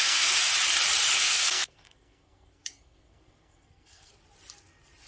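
Wet chopped spinach sizzling in hot oil in a pan: a loud, even hiss that cuts off abruptly about one and a half seconds in. After that it is quiet apart from a single sharp click about two and a half seconds in.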